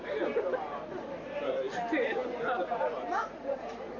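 Several people chatting, voices overlapping close to the microphone.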